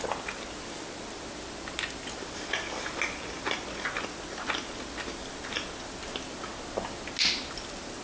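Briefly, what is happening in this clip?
Close-miked chewing of soft, saucy giant fusilli pasta: irregular small wet mouth clicks and smacks.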